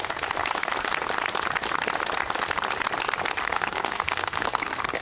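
A small crowd applauding, a steady patter of many hands clapping.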